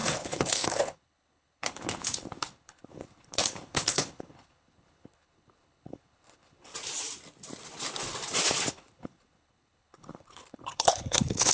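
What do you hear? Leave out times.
Crinkly Doritos chip bag being torn open and handled, with tortilla chips pouring and rustling out of it into a plastic tub.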